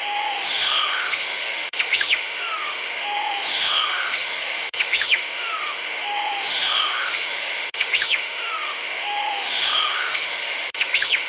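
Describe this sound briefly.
Recorded birdsong played on a loop.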